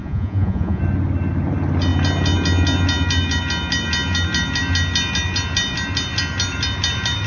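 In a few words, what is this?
crossing bell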